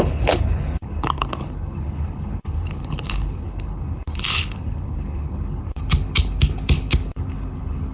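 A chef's knife cutting fresh chilies on a cutting board in a few sharp chops. Later comes a quick run of about five hard strikes, a stone pestle pounding chilies and garlic in a granite mortar.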